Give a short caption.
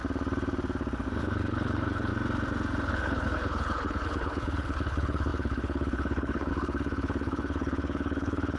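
CCM 604e supermoto's single-cylinder four-stroke engine running under way, its revs rising and dropping a few times as the rider changes speed and gear.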